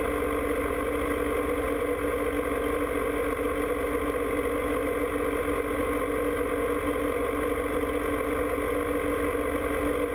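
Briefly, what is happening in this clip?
John Deere 2305 compact tractor's three-cylinder diesel engine running steadily at a constant speed, loud and close.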